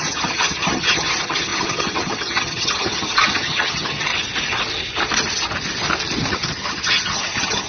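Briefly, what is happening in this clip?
Dairy calves sucking milk from rubber-teat bottles held in a rack: a steady run of irregular wet sucking clicks.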